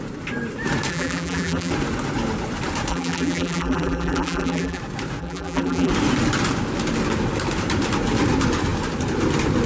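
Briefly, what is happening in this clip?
A large flock of domestic pigeons cooing together.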